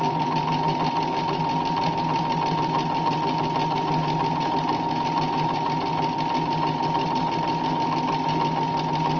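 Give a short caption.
Domestic electric sewing machine stitching free-motion embroidery, the needle running continuously with a steady motor whine.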